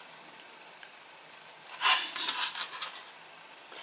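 Handling noise: the subwoofer's amplifier module, with its plastic back panel and aluminium heatsink, rubs and scrapes briefly in the hands about two seconds in. Otherwise near silence.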